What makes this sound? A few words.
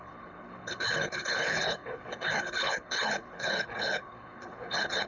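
metal file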